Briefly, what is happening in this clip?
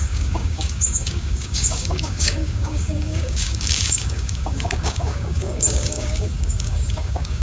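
Chickens clucking low a few times while foraging, with scattered brief high chirps and a steady low rumble underneath.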